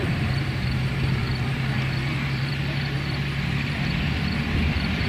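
P-51D Mustang's Packard Merlin V12 engine running steadily with the propeller turning, a low drone that rises slightly in pitch about three and a half seconds in.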